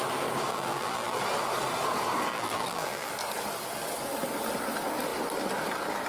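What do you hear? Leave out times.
OO-gauge model railway train running along the track: the steady whirr of the locomotive's motor and its wheels on the rails.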